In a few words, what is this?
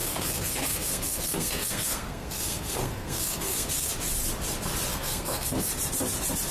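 sanding pad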